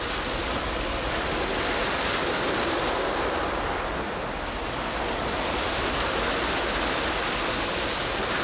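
Sea waves washing against the shore, two of them swelling up about six seconds apart over a steady hiss.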